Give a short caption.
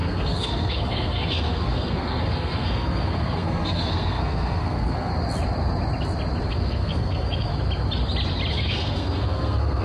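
Night-time outdoor ambience.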